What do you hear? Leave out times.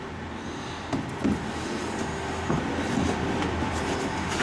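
Light plastic clicks and knocks as a clear plastic seed-propagator lid is lifted and handled, over a steady low rumble.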